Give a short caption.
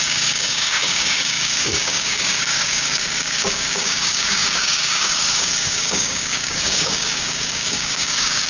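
Floured yellow belly fillets sizzling steadily in hot olive oil in a frying pan, with scattered scrapes and knocks of a spatula against the pan as the fillets are flipped.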